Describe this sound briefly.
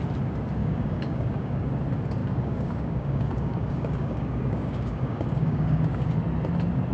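Steady low rumble of city traffic with a motor vehicle's engine drone.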